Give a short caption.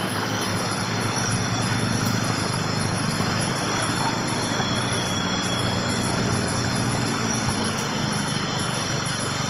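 Night chorus of crickets and other insects: a steady chirring hiss with several high, even trills and one fast-pulsing trill on top.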